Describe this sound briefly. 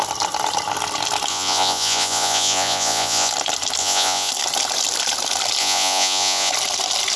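Water gushing from the outlet valve of an IBC water tank into a shallow metal pan as the pan fills, a steady splashing pour.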